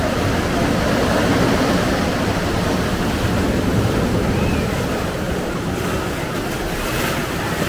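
Sea surf washing onto the shore in a steady rush, with wind buffeting the microphone.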